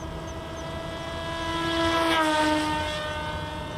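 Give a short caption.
Electric motor and propeller of a C1 Chaser 1200 mm RC flying wing, humming steadily at a high pitch while it flies.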